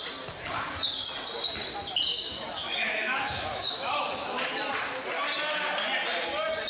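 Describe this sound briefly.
Indoor handball play in an echoing sports hall: the ball bouncing on the court floor and short knocks of play, mixed with players calling out to each other.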